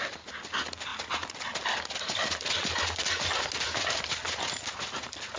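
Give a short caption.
Hoofbeats of a ridden Pura Raza Española stallion moving on an arena's sand, a quick run of dull knocks.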